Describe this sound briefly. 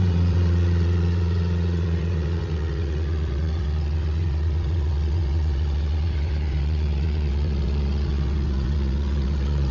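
Massey Ferguson tractor's diesel engine labouring under heavy load as it drags a disc harrow through soft soil.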